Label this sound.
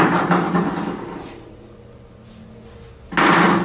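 door stopper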